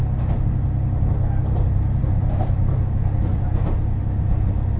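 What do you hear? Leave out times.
Running sound inside a KiHa 48 diesel railcar under way: the diesel engine's steady drone under the floor, with scattered clicks from the wheels on the track.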